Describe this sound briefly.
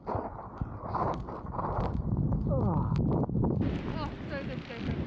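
Skis turning through deep powder snow: a muffled rush with irregular knocks and wind buffeting the microphone.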